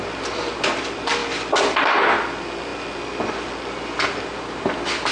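Steel fuel-injector parts being handled and set down on a wooden workbench: a scatter of light knocks and clinks, the loudest about one and a half seconds in.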